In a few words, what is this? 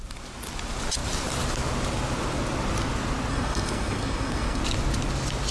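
tape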